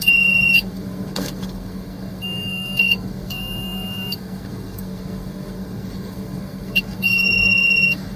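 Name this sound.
buzzer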